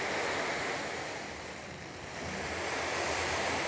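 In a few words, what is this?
brush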